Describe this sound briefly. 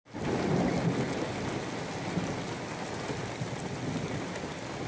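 Heavy rain pouring onto a wet road, a dense steady hiss with a low rumble underneath.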